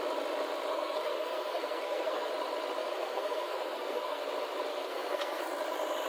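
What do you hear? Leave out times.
JCB 3DX backhoe loader's diesel engine running steadily under load with a rattle as the front loader bucket pushes soil.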